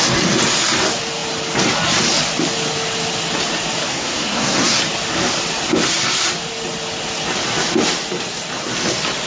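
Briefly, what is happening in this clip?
Numatic Henry vacuum cleaner running with a steady hiss of suction as its wand sucks up wood-shaving sawdust, with short louder rushes several times as clumps of shavings are drawn in.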